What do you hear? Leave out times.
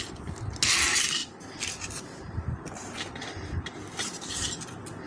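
Small clock parts being handled: the plastic clock movement and its screw fitting clicking, tapping and scraping in short scattered bursts.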